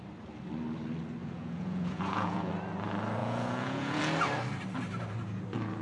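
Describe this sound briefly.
Subaru Impreza GC8 Group A rally car's turbocharged flat-four engine under hard acceleration.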